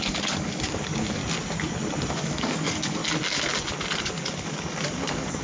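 A pot of fish and vegetable soup boiling with a steady hiss, while a plastic seasoning sachet crinkles and clicks in the hands as it is emptied into the pot.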